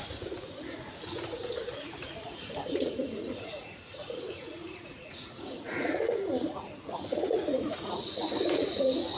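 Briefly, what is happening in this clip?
Rock pigeons cooing over and over in low, repeated phrases.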